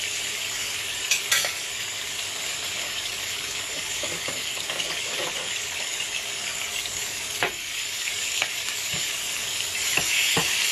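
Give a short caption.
Buttered T-bone steaks sizzling steadily on a hot ridged grill plate, with a few sharp clicks of metal tongs and a spoon against the grill.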